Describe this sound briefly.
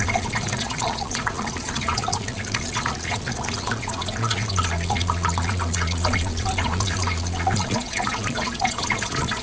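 Water from a Hummingbird Playground Fountain's small jets splashing and dripping steadily.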